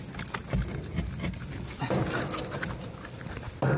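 Close-up rustling and clicking from handling, with scattered knocks and one loud knock just before the end as the camera is jostled.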